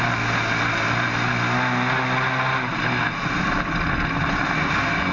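Dirt-track modified race car's engine running hard, heard from inside the cockpit over loud rushing noise. The steady engine note breaks up and turns rougher a little past halfway.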